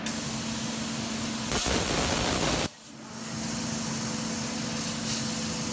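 Plasma cutting system (Kjellberg SmartFocus 200) running between cuts, with the torch not lit: a steady machine hum with a hiss of gas. About two seconds in comes a louder rushing burst of about a second, which cuts off suddenly.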